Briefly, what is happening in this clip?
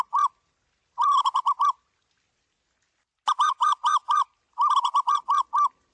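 Zebra dove calling.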